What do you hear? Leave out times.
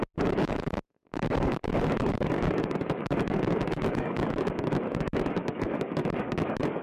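A bundle of about ten thousand firecrackers taped together, exploding in a dense, continuous rattle of bangs.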